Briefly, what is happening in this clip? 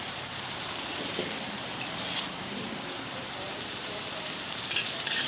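Pad Thai noodles frying in a hot pan at a street stall, a steady loud sizzle with a few sharp clicks.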